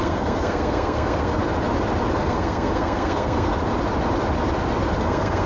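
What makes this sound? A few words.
diesel locomotive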